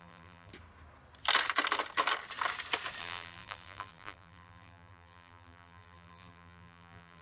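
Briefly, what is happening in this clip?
Shovelfuls of rocks and dirt poured into the dump bed of a radio-controlled dump truck, clattering in two loads.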